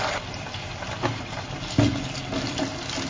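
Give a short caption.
Wontons deep-frying in oil.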